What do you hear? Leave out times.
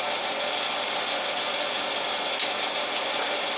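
Jet TL-25 turret lathe running steadily while machining 12L14 steel couplings, with a steady hum.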